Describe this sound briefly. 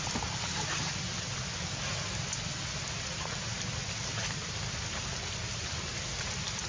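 Steady outdoor background hiss with a low rumble and a few faint ticks; no distinct event stands out.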